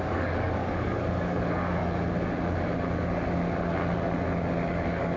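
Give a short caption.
Steady low drone of a large cruise ship's engines and propulsion, a deep hum under a wash of noise.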